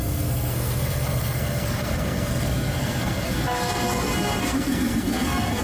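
A freight train led by Norfolk Southern SD70ACe No. 1074 passes with a steady rumble. Its air horn sounds about three and a half seconds in, breaks briefly, then sounds again near the end.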